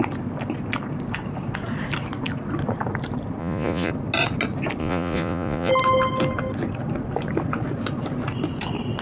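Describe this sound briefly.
Close-miked eating of crispy papdi chaat: crunching and chewing, with many short clicks and scrapes of spoons on metal plates.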